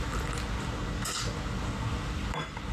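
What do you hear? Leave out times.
Crab shell and legs cracked and pulled apart by gloved hands: a string of sharp clicks and crunches.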